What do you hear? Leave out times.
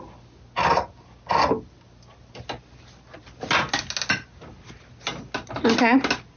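Fabric shears cutting through quilting cotton.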